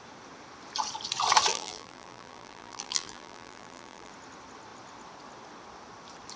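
A hooked fish splashing at the water's surface as it is drawn in on a pole rod's line: a burst of splashing about half a second in that lasts about a second, then a shorter splash about two and a half seconds in.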